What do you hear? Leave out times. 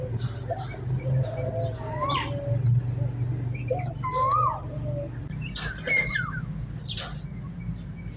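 Parakeets calling around an open aviary: many short, sharp squawks and chirps scattered through, with a few calls that bend up and down in pitch.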